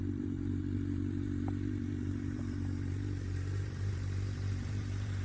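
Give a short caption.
Suzuki GSX-R sportbike's inline-four engine idling steadily through an aftermarket carbon slip-on exhaust.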